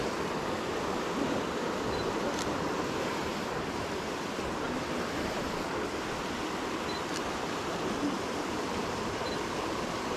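Creek water rushing steadily over rocks and small rapids, with a few faint clicks.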